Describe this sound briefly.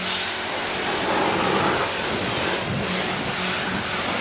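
Electric pressure washer running: the steady hiss of the high-pressure water jet blasting mud off a car's bodywork over the pump motor's low hum. The hum breaks off a few times.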